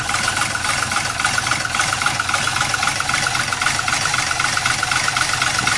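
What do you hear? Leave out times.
Fiatagri F100 tractor's diesel engine idling steadily just after a cold start, with a fast even beat from the exhaust.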